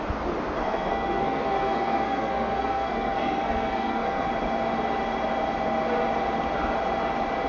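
Train running at steady speed, heard from inside the carriage: a continuous rumble with a constant whine that joins in about a second in.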